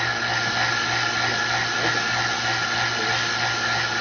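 Steady low hum with higher steady whines from a running Farnsworth-Hirsch fusor rig: its 15 kV neon sign transformer overdriven at 130% through a variac, and the vacuum pump that keeps the chamber pumped down.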